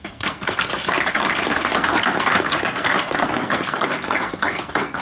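Audience applauding: many hands clapping in a dense patter that starts just after the opening and stays loud.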